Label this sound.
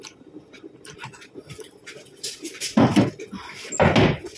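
spoon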